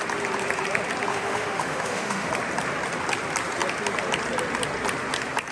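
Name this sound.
applause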